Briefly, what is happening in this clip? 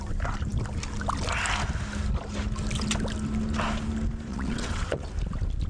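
A bamboo-handled fishing trident plunging and stirring in sea water, with several short splashes, over a constant low rumble of wind on the microphone.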